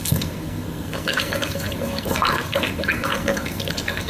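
Wooden chopsticks stirring a lump of palm sugar into a liquid dressing in a ceramic bowl: one click near the start, then from about a second in a busy run of light taps and clicks against the bowl with splashing of the liquid.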